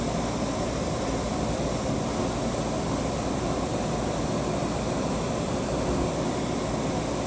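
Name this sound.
monorail car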